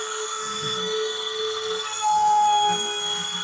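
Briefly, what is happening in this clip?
Handheld router used as the spindle of a DIY CNC machine, running at high speed and cutting a pattern into an MDF panel: a steady high whine over cutting noise. A few times the whine sags in pitch and gets louder as the bit takes a heavier cut.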